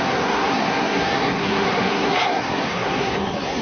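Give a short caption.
Kobelco hydraulic excavator's engine running steadily as it digs and loads soil into a dump truck, with a few brief knocks.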